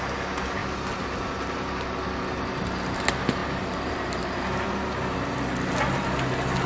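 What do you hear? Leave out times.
Tractor diesel engine running steadily under load while a mounder digs.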